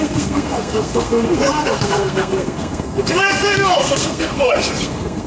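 Players' voices calling out during a football game, loudest as a drawn-out shout about three and a half seconds in. A few short knocks of the ball being kicked come through between the calls.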